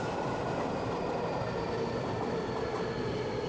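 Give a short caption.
Keio Inokashira Line 1000 series electric train running past, with clicks over the rails and several steady whining tones that drop slowly in pitch.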